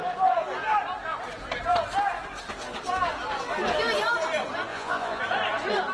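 Indistinct shouts and chatter from several voices, with no clear words.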